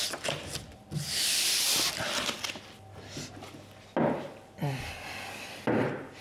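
Vinyl wrap film rustling and rubbing as it is peeled from its backing by gloved hands, with two sharp thumps about four and six seconds in.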